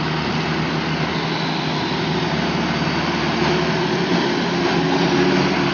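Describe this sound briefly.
A self-propelled forage harvester and its tractor running steadily while chopping maize for silage.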